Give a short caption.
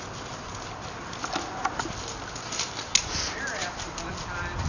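Horse's hoofbeats thudding on sand arena footing as it trots past.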